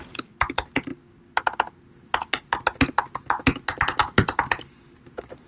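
Typing on a computer keyboard: an irregular run of keystroke clicks with short pauses, stopping about five seconds in.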